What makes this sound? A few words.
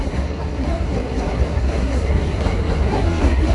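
subway train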